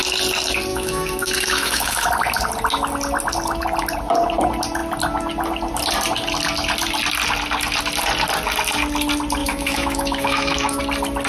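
Hot water pouring in a steady stream from an electric kettle into a glass measuring jug, with one sharp knock about four seconds in.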